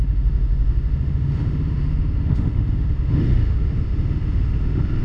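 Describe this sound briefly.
Motorcycle engine running while riding, its pitch rising and falling several times with the throttle.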